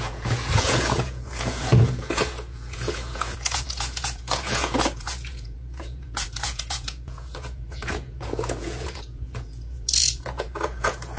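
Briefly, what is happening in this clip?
Packaging being handled and opened: rustling of a non-woven bag, a utility knife slitting the packing tape on a cardboard box, and crinkling and tearing of packaging.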